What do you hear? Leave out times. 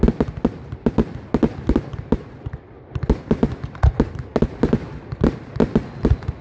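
Display fireworks going off in a continuous barrage.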